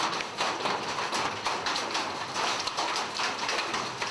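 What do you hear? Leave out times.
Large hailstones and heavy rain pounding down: a loud, steady clatter of countless separate impacts over the hiss of the rain.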